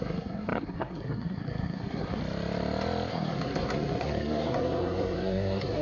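Honda ATC110 three-wheeler's small single-cylinder four-stroke engine running while the machine is ridden across rough ground, with a few knocks in the first couple of seconds. It revs up about two and a half seconds in and then holds a steady, higher note.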